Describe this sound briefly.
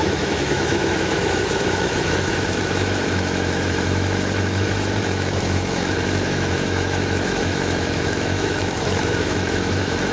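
Onboard engine and road noise from a vehicle driving along.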